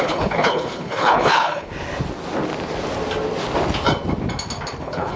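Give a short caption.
A socket on a long pipe breaker bar working a tight bolt through the deck overhead: a steady run of metallic clicks, creaks and clanks, the noise of the socket on the bolt.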